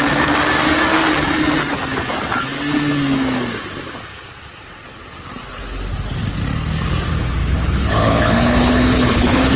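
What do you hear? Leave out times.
KTM 250 Duke single-cylinder engine being ridden hard, its revs climbing and dropping back again and again through gear changes and throttle, over a constant rush of wind noise.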